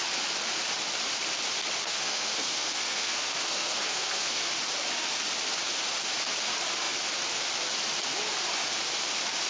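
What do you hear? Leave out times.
Waterfall: a steady rush of water falling in thin streams down a rock face and splashing onto the boulders below.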